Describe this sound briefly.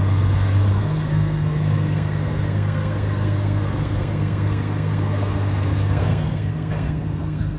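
Heavy diesel engine running at a steady speed, its low hum briefly dropping out and returning a few times, over a rough rattle and scattered knocks.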